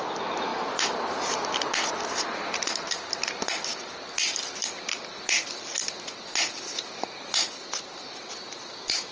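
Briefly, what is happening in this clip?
Higonokami folding knife's steel blade swung open and shut in its brass handle, giving a string of short, sharp metal clicks.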